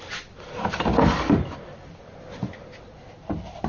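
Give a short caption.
Laundry detergent being poured into a washing machine's plastic dispenser drawer, with knocks and clicks from handling the plastic bottles and drawer.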